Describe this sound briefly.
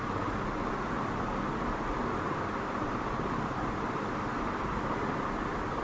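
Steady hiss with a faint hum: the room and microphone background noise.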